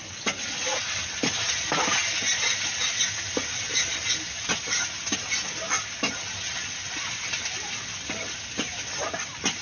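Oil sizzling in a metal kadhai as garlic fries, with a spatula stirring and scraping the pan in sharp clicks every second or so.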